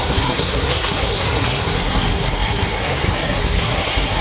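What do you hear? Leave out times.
Scania R450 Euro 6 tractor unit's 13-litre six-cylinder diesel idling steadily.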